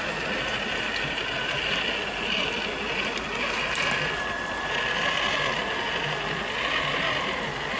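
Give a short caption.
Electric motor and geared drivetrain of an RC scale crawler whirring as it drives, over the steady rush of creek water.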